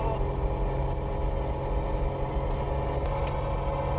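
Steady drone of a vehicle's engine and tyres on a paved road, heard from inside the cab while driving.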